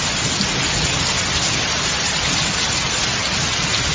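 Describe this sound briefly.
Thunderstorm: steady rain hiss.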